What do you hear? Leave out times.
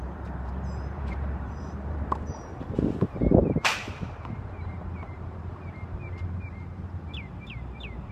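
Tennis ball being hit by rackets and bouncing on a hard court during a rally.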